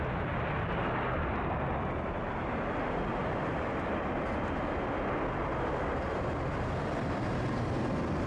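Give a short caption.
USAF F-15 fighter jet's twin engines in afterburner for takeoff: loud, steady jet engine noise with a deep rumble through the takeoff roll and climb-out.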